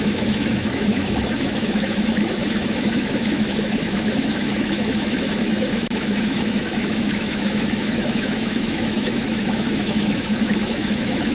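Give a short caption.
Steady, even rushing noise like trickling running water, unchanging throughout.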